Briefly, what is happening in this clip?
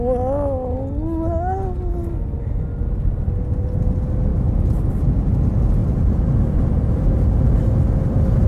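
Jet airliner cabin noise during landing: a low rumble that grows steadily louder, with a faint steady engine hum.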